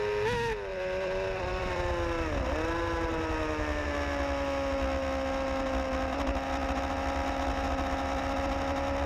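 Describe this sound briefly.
Suzuki GSX-R 750's inline-four engine at high revs on track, heard onboard with wind noise.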